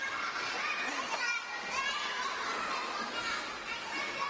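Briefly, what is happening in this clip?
Many children playing at once, their high-pitched voices overlapping in a steady, loud din.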